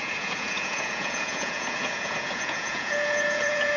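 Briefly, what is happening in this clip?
Large-scale garden-railway model diesel locomotives running along the track with a steady hum that slowly grows louder.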